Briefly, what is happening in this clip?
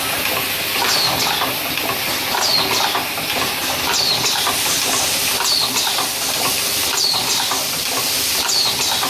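Automatic silver contact riveting machine running: a steady rattle of small metal parts and mechanism.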